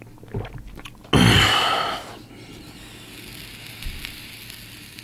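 A person exhaling a drag of vape vapour close to the microphone: a loud breathy exhale starting sharply about a second in, then trailing off into a soft breathy hiss.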